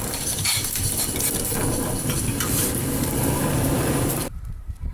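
Handheld gas blowtorch flame hissing steadily as it singes the bristles off a pig's head, with a couple of light clicks; the sound cuts off suddenly near the end.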